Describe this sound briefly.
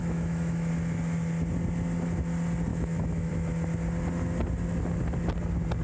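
Mercury outboard jet motor running steadily at a cruising speed of about 30 mph, with wind rushing over the microphone.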